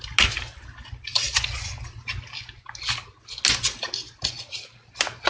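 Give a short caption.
Metal prying tool worked around the seam of a Lenovo Yoga 6 laptop's bottom cover: a string of sharp clicks and snaps as the cover's clips release, with scraping as the cover is worked loose.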